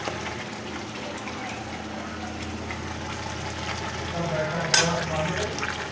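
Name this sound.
frying food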